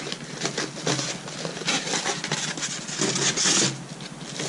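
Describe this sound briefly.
Plastic packaging crinkling and rustling, with styrofoam and cardboard handled in irregular bursts as a boxed rock tumbler is unpacked.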